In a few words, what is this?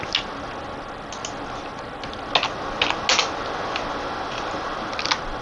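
computer keyboard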